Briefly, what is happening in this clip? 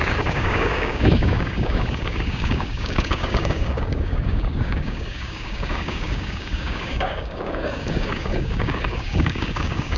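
Downhill mountain bike rattling and clattering over rough, rocky ground at speed, with wind buffeting the camera microphone.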